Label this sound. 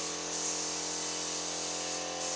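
spray gun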